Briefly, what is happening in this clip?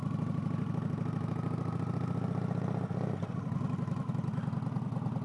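Motorcycle V-twin engine running steadily while riding.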